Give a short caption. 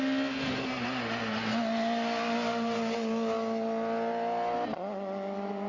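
Race car engine at high revs, climbing the course under hard acceleration; its pitch rises slowly and drops briefly at each gear change, several times.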